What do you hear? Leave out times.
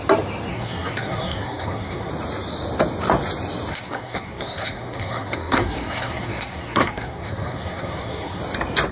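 Scattered light knocks and taps of a white-painted poplar battery box being handled and fitted into the main triangle of an aluminium mountain-bike frame, over a steady low hiss.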